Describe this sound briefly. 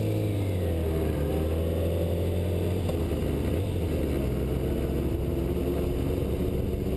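Yamaha R6 inline-four engine running at low speed, picked up close by a camera mounted on the bike.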